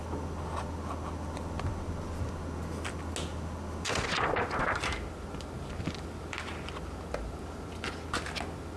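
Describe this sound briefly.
Clear stamps on their plastic backing sheet being handled.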